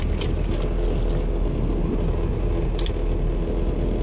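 Steady low rumble of a fishing boat's motor running on the water, with a few short clicks near the start and again about three seconds in.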